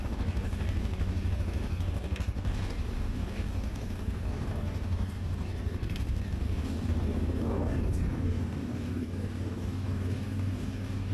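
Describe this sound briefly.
Adventure motorcycle engine running steadily while riding.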